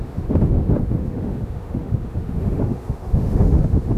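Wind buffeting the microphone: loud, uneven low gusts that come and go through the whole stretch.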